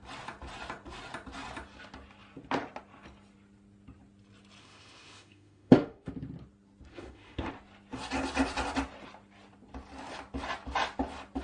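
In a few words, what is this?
brush scrubbing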